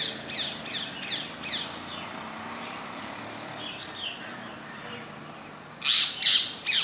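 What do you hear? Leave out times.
Rose-ringed parakeets calling: harsh, shrill screeches in bursts.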